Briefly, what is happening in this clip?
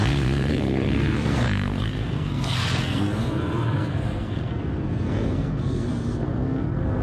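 Motocross bike engines revving on a dirt track, the pitch repeatedly rising and falling with throttle and gear changes.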